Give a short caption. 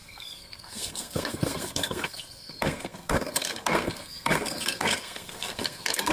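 Steel cleaver cutting through raw pork belly and knocking on a wooden chopping board.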